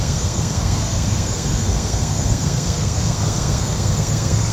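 Steady outdoor background noise: an even hiss over a low rumble, with no shot or other sudden sound.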